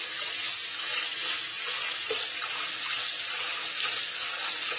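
Kitchen tap running steadily into a sink full of soapy water, the stream pouring in without a break.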